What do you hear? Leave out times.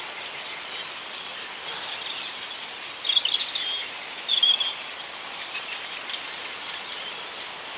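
Small birds chirping in short calls over a faint, steady outdoor hiss.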